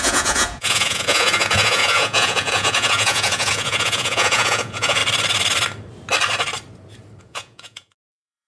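Harsh, rapid rubbing and rasping in several long stretches with short breaks, then a few brief clicks before it cuts off.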